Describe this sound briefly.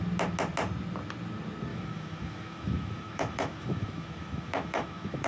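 A series of sharp, irregular taps over a faint low hum.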